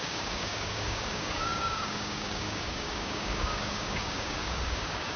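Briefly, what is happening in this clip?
Corded circular saw running steadily as it cuts into a 4x4 deck post, notching it to half its thickness for a corner railing post.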